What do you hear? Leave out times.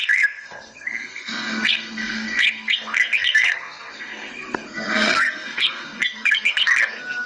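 Several caged songbirds singing and calling together: a dense run of overlapping chirps and whistles with no break.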